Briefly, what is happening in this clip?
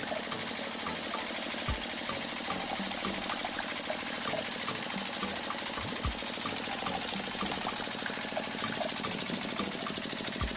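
Liquid running steadily, as juice pours from the spouts of a miniature toy juice machine into small metal buckets.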